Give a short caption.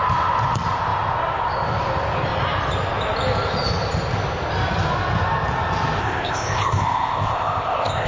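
Gym sounds during a recreational volleyball match: a ball thudding and bouncing, players' indistinct voices, and short high squeaks over a steady hall din.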